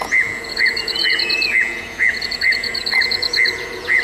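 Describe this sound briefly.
A chorus of wild birds calling in dry forest.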